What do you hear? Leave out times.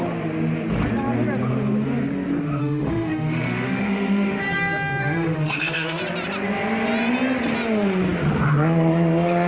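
Rally car engine revving hard, its pitch climbing and dropping again and again through the gearchanges as the car drives the stage.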